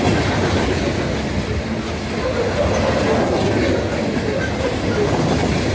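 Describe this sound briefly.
CSX freight train's loaded hopper cars rolling past close by: a steady rumble of wheels on rail that swells and eases slightly as the cars go by.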